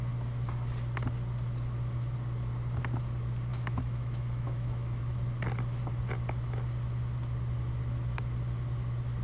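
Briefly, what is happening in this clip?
Typing on a computer keyboard, in two short runs of quick key clicks with scattered single clicks between, over a loud steady low hum.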